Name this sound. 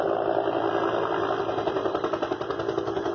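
helicopter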